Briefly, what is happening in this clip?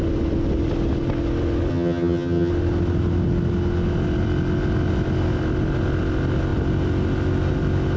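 Ducati Monster's L-twin engine under way at road speed.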